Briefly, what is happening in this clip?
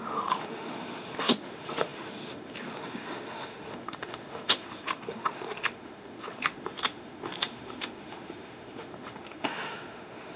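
Fried chicken wings being bitten and chewed: sharp crispy crunches scattered throughout, with softer chewing between them.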